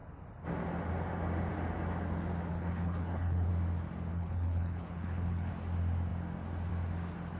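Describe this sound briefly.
Diesel engine of a passenger ferry manoeuvring at a landing pontoon: a steady low drone that swells and eases slightly, over the hiss of propeller wash churning the water.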